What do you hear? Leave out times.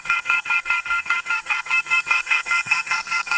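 Telephone off-hook warning tone (the receiver-off-hook howler).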